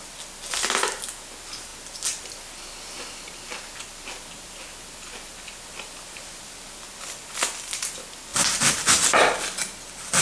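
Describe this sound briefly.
Kitchen knife cutting on a wooden cutting board: scattered strokes slicing kernels off a corn cob.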